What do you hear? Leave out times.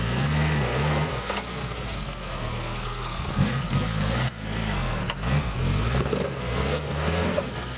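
Suzuki Samurai engine pulling under load as the off-roader crawls up a steep hillside, its revs rising and falling again and again.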